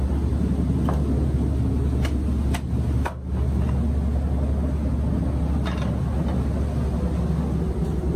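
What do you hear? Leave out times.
A steady low mechanical drone, like a running engine.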